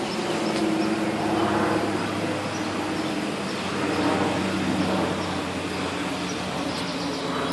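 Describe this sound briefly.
Steady low engine hum, its pitch drifting slowly up and down, over a faint hiss.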